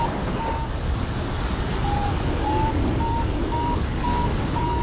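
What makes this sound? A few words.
variometer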